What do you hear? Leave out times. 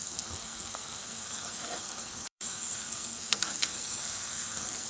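Kala chana, potato and onion cutlets and fritters deep-frying in hot mustard oil in an aluminium kadhai: a steady high sizzle with scattered crackles.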